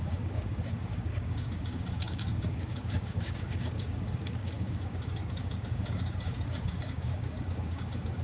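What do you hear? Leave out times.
Pen tip scratching across sketchbook paper in short clusters of strokes as lines are drawn, over a steady low hum.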